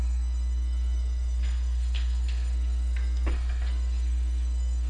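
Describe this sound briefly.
Steady low electrical hum with a faint high whine on the recording, with a few faint computer mouse clicks scattered through it.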